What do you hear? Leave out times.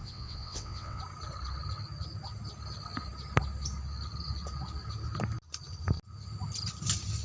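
Forest insects calling steadily, a constant two-pitched buzzing drone, over a low rumble, with scattered faint clicks.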